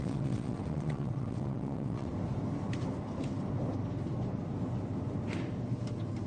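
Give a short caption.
Running noise of a 200 series Shinkansen heard from inside a passenger car moving at speed: a steady low rumble from the wheels and running gear, with a few light clicks.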